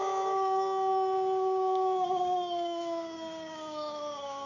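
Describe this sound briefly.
Pelung rooster giving a long, drawn-out crow: one held note that stays level.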